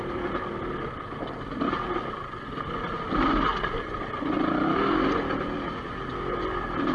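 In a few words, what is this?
dirt bike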